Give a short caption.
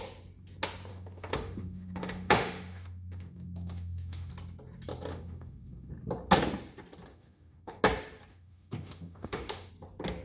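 Hard plastic playset pieces being handled and snapped into place: an irregular string of clicks and knocks.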